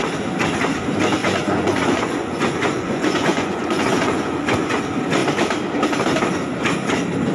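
Electric commuter train passing close by, its wheels clattering in loud, irregular knocks over the rail joints and the switch blades of the turnout.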